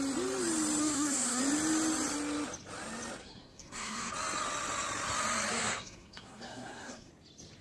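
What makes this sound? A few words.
RC excavator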